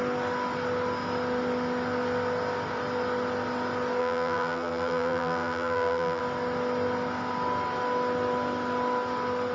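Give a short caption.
Water-cooled chiller's screw compressor running: a steady machine drone with a whine held at a few fixed pitches.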